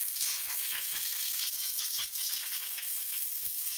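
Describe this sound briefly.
Compressed-air blowgun hissing steadily as it blows sawdust and oily grime out of an Echo CS-310 chainsaw's plastic chain cover, with a few dull thumps.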